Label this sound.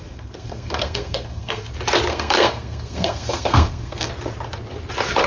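toy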